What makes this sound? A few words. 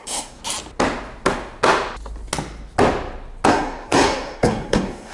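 car bumper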